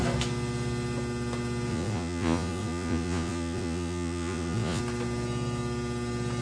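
Steady electrical mains hum, with a couple of faint knocks about two and a half and five seconds in.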